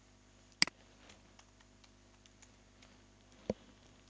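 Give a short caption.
Sparse clicks of a computer keyboard and mouse.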